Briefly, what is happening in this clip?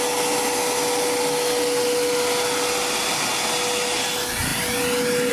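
Electric vacuum cleaner running steadily.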